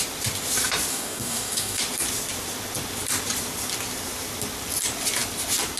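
Light, irregular clicks and taps of a pen-style tool pressing small foam adhesive dimensionals onto card stock.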